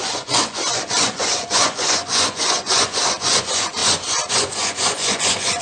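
Bahco Superior handsaw cutting along a timber 4x4 fence post in quick, even back-and-forth strokes. It is sawing through the last 2 or 3 millimetres of wood that a circular saw left uncut.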